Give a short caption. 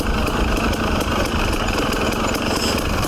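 Dirt bike engine running steadily as the motorcycle is ridden along a rough dirt trail.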